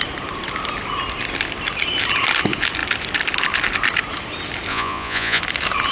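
Plastic spice sachet crinkling and rustling in short crackly bursts as hands squeeze chilli powder out of it.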